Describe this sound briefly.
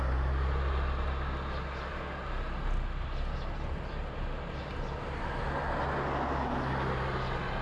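Road noise heard from a moving bicycle: wind rumbling on an action camera's microphone.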